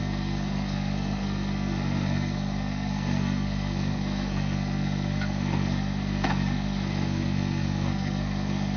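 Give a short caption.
Massey Ferguson GC1710 compact tractor's three-cylinder diesel engine running steadily while it powers the backhoe hydraulics digging out a tree stump. Its note changes a little now and then as the hydraulics take the load.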